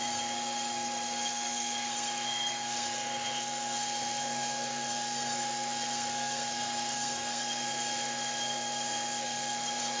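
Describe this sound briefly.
Table saw running and ripping boards of Iroko (African teak), a steady machine tone under the cutting noise.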